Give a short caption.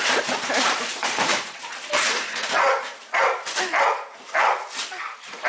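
Labrador retrievers playing rough on a cardboard box.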